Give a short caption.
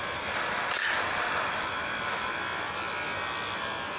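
Cordless electric hair clipper running steadily, its blades buzzing as it shaves the short hair at the nape of the neck.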